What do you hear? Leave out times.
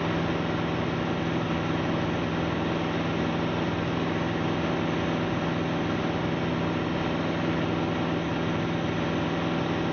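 Single-engine light aircraft's engine and propeller running steadily in flight, heard from inside the cockpit as a constant, unchanging drone with a low steady hum.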